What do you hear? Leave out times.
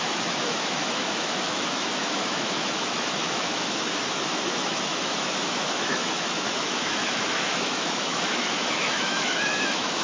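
Small waterfall pouring into a rocky stream pool: a steady, even rush of water.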